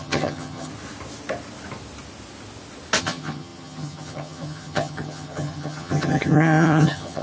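Scattered light clicks and taps as fingers feed a steel double bass string through the tuning peg in the peg box. A short wordless vocal sound comes about six and a half seconds in.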